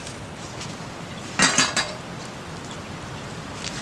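Metal camp cookware clattering: a brief run of clinks and rattles about halfway through, handled off-screen.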